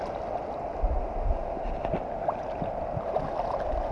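Steady rush of fast river current, with a few faint, sharp splashes from a hooked brown trout thrashing at the surface.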